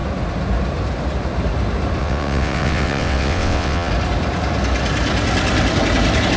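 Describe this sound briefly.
Freight train rolling across a railroad bridge.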